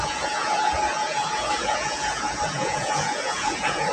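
Steady room noise: an even hiss with a faint, steady high hum running under it.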